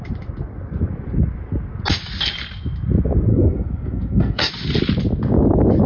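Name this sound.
rifle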